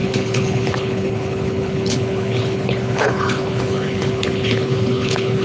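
Scattered light clicks and taps of screwdrivers and blender motor parts being handled, with one louder clink about two and a half seconds in, over a steady hum.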